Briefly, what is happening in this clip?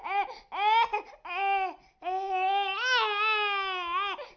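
A high-pitched voice crying: a run of short sobs.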